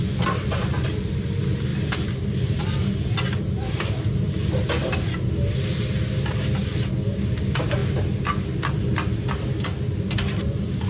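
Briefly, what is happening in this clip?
Two metal spatulas chopping and scraping chicken and onions on a steel flat-top griddle: many irregular sharp clacks of the blades on the plate over the steady sizzle of the frying meat, with a constant low hum underneath.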